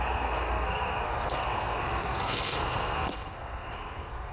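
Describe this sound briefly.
A baseball pitch: a short scuff of the pitcher's stride on the dirt.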